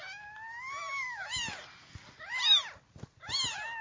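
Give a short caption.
Young kittens mewing over and over.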